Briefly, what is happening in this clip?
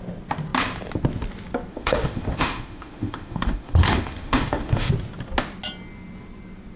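Plates, glasses and cutlery clinking and clattering on a dinner table in a string of irregular light knocks and clicks as the meal is served.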